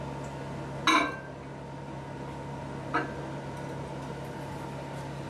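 A ceramic bowl is set down in a microwave oven and clinks against the turntable about half a second in, with a lighter clink a couple of seconds later. A steady low hum runs underneath.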